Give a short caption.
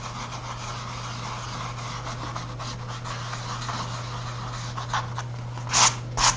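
Pencil eraser rubbing gently over watercolour paper to lift pencil lines.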